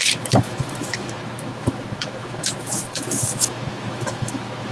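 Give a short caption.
Packaging noise from a baseball bat being pulled out of its shipping tube: three short bursts of rustling and scraping.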